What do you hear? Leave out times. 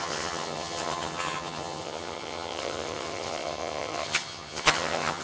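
Skateboard wheels rolling on rough asphalt, a steady rolling noise.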